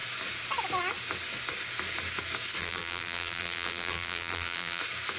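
Sliced zucchini sizzling in a non-stick wok over high heat while a silicone spatula and a wooden spoon stir and toss it, with a run of light clicks of the utensils against the pan and a brief squeak about half a second in.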